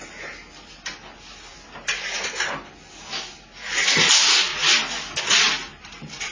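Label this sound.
tape measure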